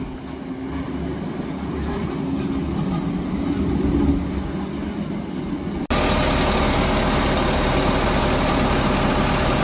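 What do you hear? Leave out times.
Garbage truck engine running as the truck works along the street, its note rising and falling.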